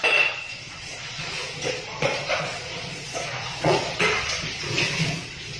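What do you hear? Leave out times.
Dishes being washed in a kitchen sink under running tap water, with plates and utensils clinking against each other.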